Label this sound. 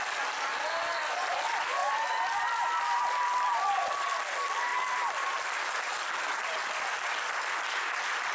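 audience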